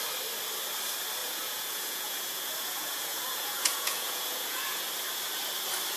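A steady hiss of background noise, with two sharp clicks close together about four seconds in.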